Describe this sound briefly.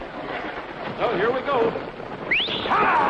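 A team of horses pulling a stagecoach at speed: a steady, loud rumble of hoofbeats and wheels.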